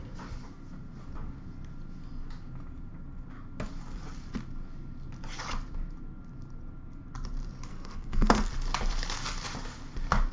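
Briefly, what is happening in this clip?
Upper Deck hockey card pack wrappers being torn open and crumpled by hand.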